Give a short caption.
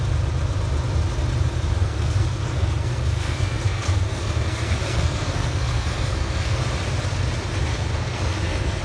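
Diesel freight locomotive's multi-chime air horn sounding two long blasts, a short one and a long one, the pattern locomotives blow for a grade crossing. Under it runs the steady low rumble of the passing freight train, with wheels clattering on the rails.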